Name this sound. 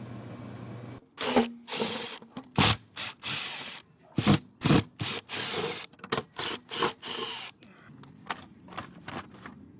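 dryer vent duct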